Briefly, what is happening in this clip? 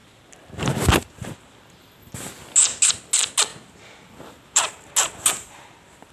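Handling noise as a young hare is held on a cloth cushion.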